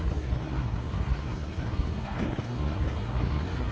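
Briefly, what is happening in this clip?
Street traffic.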